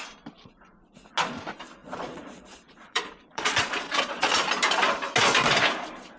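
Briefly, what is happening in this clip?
Scrap metal and odds and ends being thrown into a truck bed: a run of clattering knocks and crashes.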